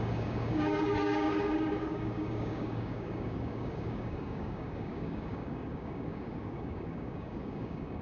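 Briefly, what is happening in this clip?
A New York subway work train running through the station.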